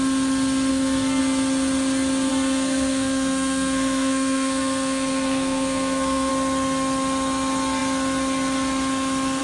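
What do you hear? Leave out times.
Spindle of a PADE six-axis CNC router running at speed as its cutter carves a solid-wood chair back: a steady tone over a hiss of cutting.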